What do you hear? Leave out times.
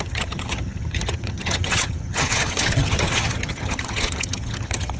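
Clear plastic zip-top bag crinkling as a hand squeezes and handles it, in irregular rustles and crackles.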